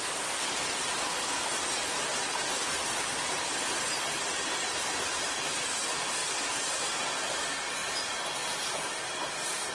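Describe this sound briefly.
Freight train boxcars rolling past.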